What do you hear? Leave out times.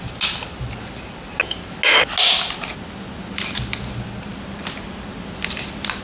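A mirrorless camera body and its plastic body and lens caps are handled and set down on a wooden desk, giving a string of sharp knocks and clicks.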